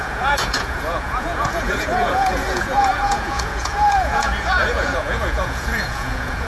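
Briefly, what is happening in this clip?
Distant shouting voices of football players calling out on the pitch over a steady low rumble.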